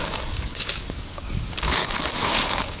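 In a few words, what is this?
plastic bag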